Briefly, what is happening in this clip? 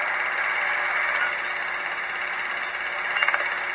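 Receiver hiss from a uBitx HF transceiver in LSB, tuned down through about 2.2 to 1.85 MHz: steady, fairly quiet band noise. It is low because the newly fitted broadcast-band high-pass filter now blocks AM broadcast signals.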